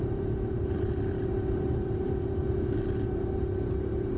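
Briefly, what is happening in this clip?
Cabin noise of an Airbus A350-900 climbing out after takeoff, heard inside by the window over the wing: the Rolls-Royce Trent XWB engines and airflow make a steady, loud roar with a steady droning hum.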